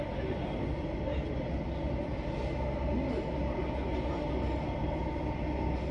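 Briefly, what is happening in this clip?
Delhi Metro train running at steady speed between stations, heard from inside the carriage: a continuous low rumble of wheels on rail and traction motors.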